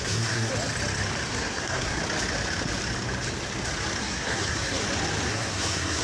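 Steady low hum and hiss of outdoor background noise with faint voices from the gathered people.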